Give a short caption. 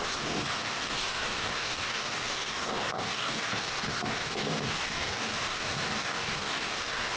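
Roasted mustard, fenugreek and cumin seeds crushed under the base of a clay pot on a flat grinding stone.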